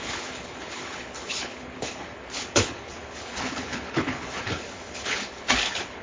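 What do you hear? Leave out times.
Rummaging in an open cardboard shipping box: rustling of cardboard and packing, with scattered knocks and clicks.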